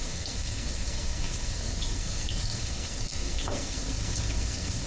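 Spinach-and-vegetable batter fritters frying in hot oil in a pan: a steady sizzle with scattered small pops and crackles, and one louder pop past the middle.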